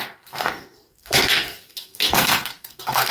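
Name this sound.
footsteps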